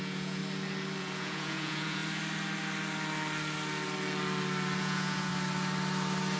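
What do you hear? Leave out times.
Small personal hovercraft's engine and ducted fan running under way, loud and steady.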